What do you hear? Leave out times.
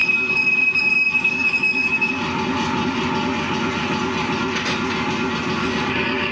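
Large engine lathe running with its workpiece turning, giving a steady pulsing mechanical rumble.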